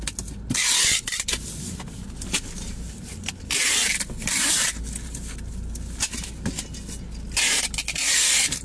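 Packing tape being pulled off a handheld tape dispenser and wrapped around a cardboard box: four loud tearing screeches of tape unrolling, the longest about a second each, with handling noise from the box between them.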